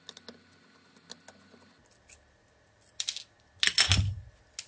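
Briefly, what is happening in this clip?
Handling noise from a small metal V-twin model engine being turned over in the hands: scattered light clicks and taps.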